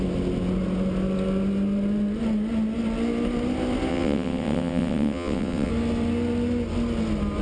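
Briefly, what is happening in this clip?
Supercharged BMW E30 race car engine running hard, heard from inside the stripped cabin. Its pitch climbs and drops again and again as the gears are changed through the corners.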